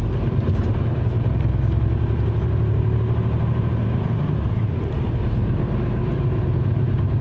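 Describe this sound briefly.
Mercedes Actros truck's diesel engine, heard from inside the cab, pulling away and accelerating.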